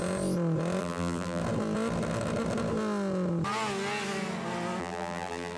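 A wreck-race car's engine revving hard during a burnout, the tyres spinning on the spot, its pitch swinging up and down. Near the middle the sound changes to racing cars' engines running at high revs on the dirt track.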